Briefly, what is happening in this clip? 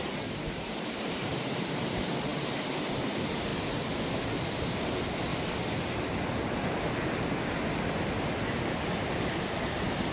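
Steady rushing of a flooded river pouring through barrage gates, a constant even roar of water.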